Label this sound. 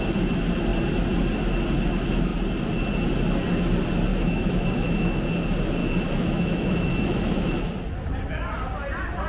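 jet engine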